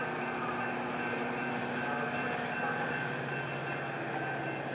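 Metra commuter train's bilevel cars rolling slowly alongside the platform: a steady rumble with a constant high-pitched whine over it.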